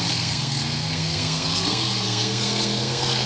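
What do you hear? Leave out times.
Monster truck engines at full throttle, revving hard with the pitch climbing and dropping again and again as the trucks race. Past the two-thirds mark it settles into a steadier low engine rumble.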